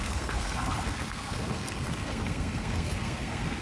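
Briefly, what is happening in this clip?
Steady rain falling on the ground, with the sound of running, pouring water.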